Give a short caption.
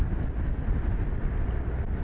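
Kawasaki Versys 1000's inline-four engine running steadily while riding at town speed, mixed with wind rumble on the helmet-mounted microphone.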